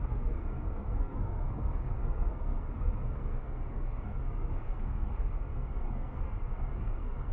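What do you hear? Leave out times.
Steady road noise from inside a moving car's cabin at highway speed: a deep drone of engine and tyres with a hiss of tyres on a wet road surface.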